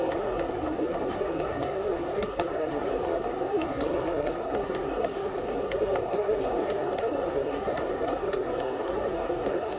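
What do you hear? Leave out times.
Domico Convoy 1 27/81 FM CB radio receiving with squelch open, giving a steady hiss of off-air receiver noise from its speaker as the channels are stepped.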